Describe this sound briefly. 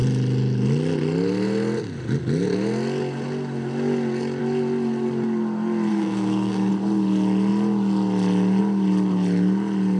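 Big-block Ford V8 in an OBS pickup running hard under load through a mud pit, with the revs rising and wavering.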